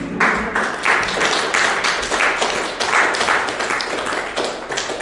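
A small group of people applauding, a patter of hand claps that fades near the end.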